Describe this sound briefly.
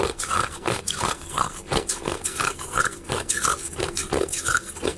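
Thin sheet of clear ice being bitten and chewed close to the microphone: a fast, continuous run of crisp crunches and crackles.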